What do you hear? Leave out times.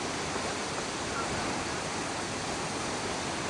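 Steady rush of fast-flowing water, an even unbroken noise without pauses.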